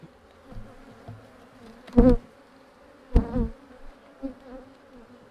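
Honeybees buzzing steadily around an opened hive, louder twice, about two and three seconds in, while the wooden super is set back down onto the hive.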